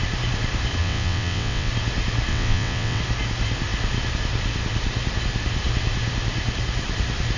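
Steady low wind rumble on the camera's microphone, with a faint hiss above it.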